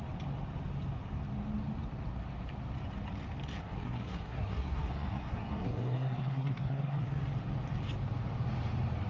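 Steady low hum of a parked car's idling engine heard inside the cabin, a little louder in the second half. A few faint clicks fall over it, one about three and a half seconds in and another near the end.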